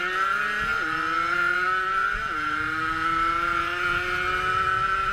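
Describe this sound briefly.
A 50cc two-stroke motorcycle engine pulling at full throttle.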